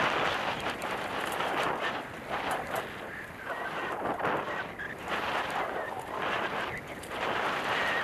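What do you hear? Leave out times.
Mountain bike riding fast down a forest dirt trail: tyres on dirt and leaf litter, with the bike rattling over the bumps.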